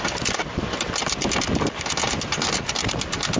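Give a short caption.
A ratchet and 3/8-inch socket clicking and rattling against the mower deck's belt-guard bolt.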